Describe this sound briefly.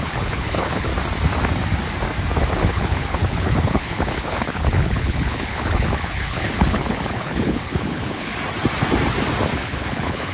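Sea surf breaking and washing up onto a sandy beach, a steady rush of water with wind rumbling on the microphone.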